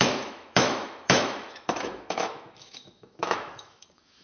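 A hammer striking an old oxygen-sensor socket to drive a new press-fit ball bearing down onto a wood shaper's spindle. There are three ringing metal clangs about half a second apart, then a few lighter metal knocks and clinks as the bearing is seated.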